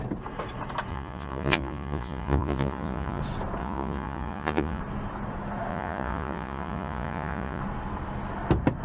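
Truck cab interior: the engine runs with a steady low hum as the truck rolls to a stop, with scattered sharp clicks and knocks and a louder double knock about eight seconds in.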